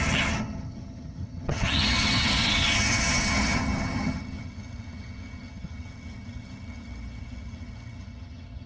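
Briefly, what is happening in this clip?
A motor-driven household appliance whirring loudly and steadily.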